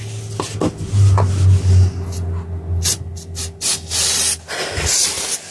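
Hands handling small wooden pieces on an MDF jig board. There is a sharp knock just under a second in, then a run of short scraping rubs of wood on board.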